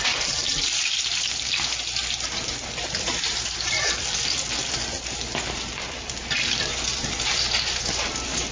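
Batter-coated whole smelts frying in hot vegetable oil in a cast-iron skillet: a steady sizzling hiss with scattered crackles.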